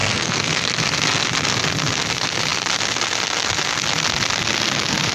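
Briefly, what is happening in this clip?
Rain falling steadily.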